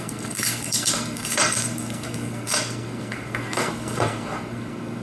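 Hard plastic clicks and knocks, about six at uneven intervals with the sharpest about one and a half seconds in, as the Sizzix Big Kick die-cutting machine's plastic platform and loose parts are handled and slid out. A low steady hum runs underneath.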